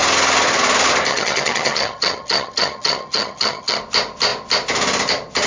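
Hydraulic press pump running steadily, then cycling in rapid sharp strokes, about four a second, with a short steady run between. This is the press ram being loaded to the set normal pressure on the test specimen.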